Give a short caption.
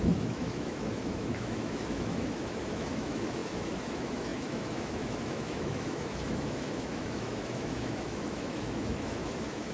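Heavy rain pouring steadily.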